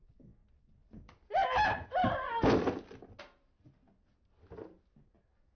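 A person yells loudly in two short bursts, then there is a heavy thud, as of a body landing after a jump. A fainter knock follows a couple of seconds later.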